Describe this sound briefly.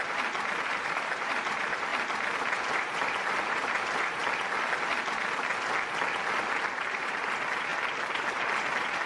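Applause.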